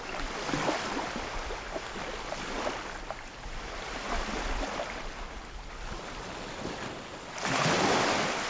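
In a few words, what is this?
ocean waves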